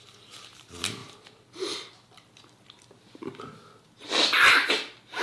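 A man sneezing loudly about four seconds in, followed at once by a second noisy blast of breath. Before that come a few short, quieter mouth sounds.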